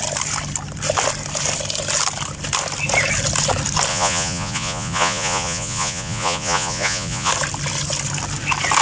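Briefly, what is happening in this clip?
A dry, gritty sand block crumbled by hand over a bucket of water: crunching and crackling as it breaks, with grains and chunks falling and splashing into the water, in uneven bursts and several louder crumbles.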